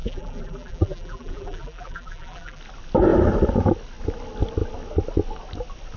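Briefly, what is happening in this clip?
Muffled rushes of bubbling breath from a swimmer in the water.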